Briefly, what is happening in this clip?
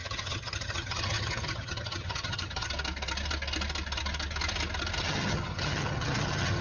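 The engine of a lifted 1941 Ford truck mudder running loud. The throttle is blipped a few times.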